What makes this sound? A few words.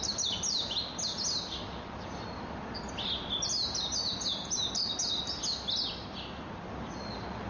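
birds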